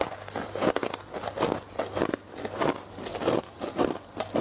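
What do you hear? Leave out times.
Freezer frost being scraped up by gloved hands and crunched between the teeth, close to the microphone: a dense run of crisp crunches and crackles.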